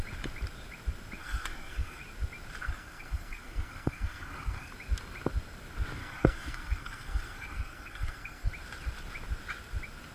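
A chorus of small animals giving short rising chirps, about three a second, over the low thumps of footsteps and brush being pushed through. A few sharp knocks stand out.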